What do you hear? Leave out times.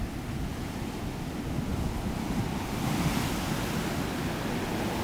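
Heavy shore-break surf crashing and washing up the sand, with wind buffeting the microphone.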